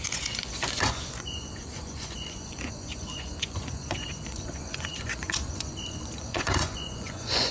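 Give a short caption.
Crickets and other insects chirp steadily, in short evenly spaced chirps over a high drone. Scattered sharp cracks and clicks come through, the sound of crab shell being cracked and picked apart while eating.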